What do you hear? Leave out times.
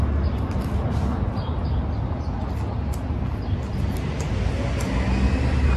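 Steady low rumble of street traffic, with faint scattered clicks of chewing a sandwich.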